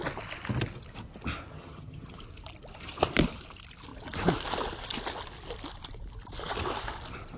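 A hooked redfish thrashing and splashing at the surface right beside a kayak, in repeated bursts of splashing with a few sharp knocks in between.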